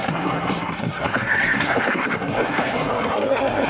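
Horses galloping in a dense battle-scene sound mix, with a wavering horse neigh about a second in.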